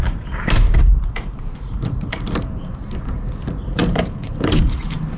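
Two short bursts of clicking and clattering with low thumps, about half a second in and again near the end.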